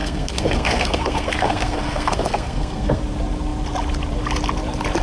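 Boat on the water with its motor giving a steady low hum, under wind and water noise, with scattered light clicks and knocks.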